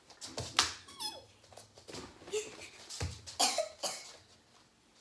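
A few dull thuds of a child jumping and landing on a padded footstool, with short squeaky sounds falling in pitch in between.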